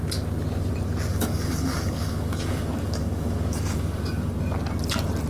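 Eating by hand and chewing: a few short clicks and smacks over a steady low hum.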